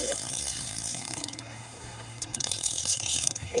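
Fishing reel being cranked to bring in the line, a faint mechanical rattle of clicks over a steady low hum.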